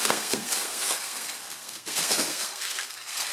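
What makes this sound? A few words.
bubble wrap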